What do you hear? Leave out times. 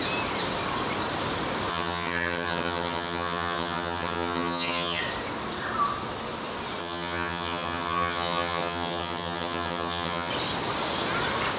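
Birds chirping in short, scattered calls over a steady outdoor hiss.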